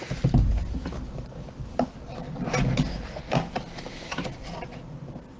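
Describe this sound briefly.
Plastic shrink wrap crinkling and tearing as a sealed trading card box is unwrapped, with scattered light clicks and taps from handling the cardboard box.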